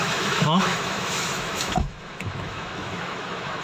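Heavy rain on a moving vehicle, heard from inside the cabin as a steady hiss of rain and road noise. A single sharp knock comes about two seconds in, and after it the noise is quieter.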